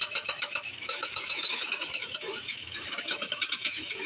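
Hydraulic rock breaker (Atlas) on a Komatsu 210 excavator hammering rock in a steady train of rapid, evenly spaced blows, with the excavator's engine running underneath. The breaker is being test-run with its body freshly refitted.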